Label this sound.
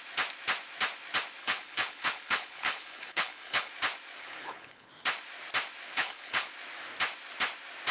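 pistol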